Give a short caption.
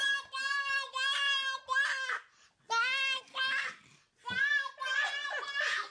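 A toddler's high voice calling out and sing-shouting in a string of short calls.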